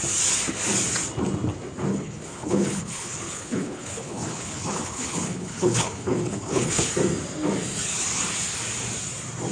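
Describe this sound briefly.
Cloth wiping across a chalkboard, erasing chalk writing in a series of uneven rubbing strokes.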